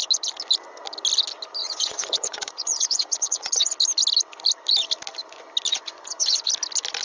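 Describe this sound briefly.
Felt-tip marker squeaking on paper in quick, rapid back-and-forth strokes as a child scribbles color in.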